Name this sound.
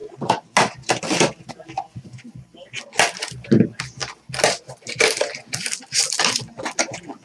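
card pack wrapper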